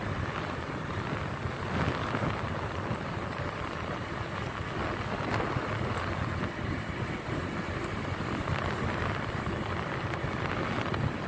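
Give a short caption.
Motorcycle running at a steady cruising speed, mixed with wind rushing over the microphone.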